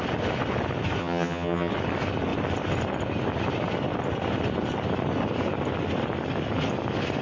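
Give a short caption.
Steady rush of wind buffeting the microphone, mixed with the running noise of the moving vehicle that carries the camera.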